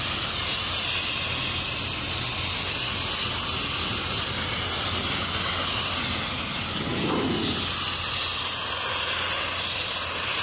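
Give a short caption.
Sandblaster nozzle blasting abrasive onto a sheet-metal housing to strip old paint.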